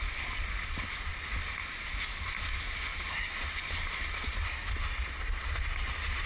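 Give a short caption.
Wooden krňačka sled moving over snow: a steady low rumble of wind and runner noise on the camera microphone, with scattered sharp knocks and crunches of the runners on the snow.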